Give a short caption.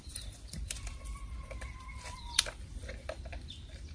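Puppies eating rice from a plastic tray: scattered clicks and smacks of chewing and lapping.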